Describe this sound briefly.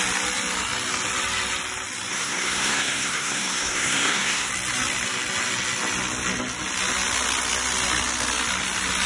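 2000 W handheld fiber laser head firing on a steel channel section, the beam striking the metal with a steady, loud crackling hiss.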